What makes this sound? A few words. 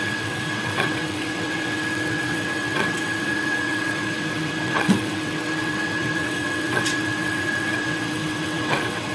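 tweezers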